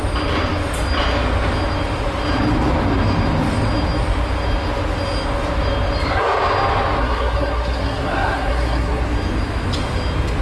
Kirkwall, Orkney Islands, UK - Stairs To Cargo Deck, Lerwick to Aberdeen Ferry, Kirkwall Stopover
Sailing from the Shetland Islands to Aberdeen, the ferry stops at Kirkwall on the Orkneys in the middle of the night. Standing at the top of the stairs down to the cargo deck.
Soundman OKMII/ Olympus LS11